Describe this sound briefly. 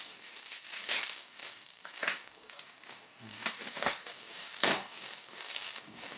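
A taped-up padded bubble mailer being handled and pulled open by hand: irregular crinkling and crackling of paper, tape and bubble wrap.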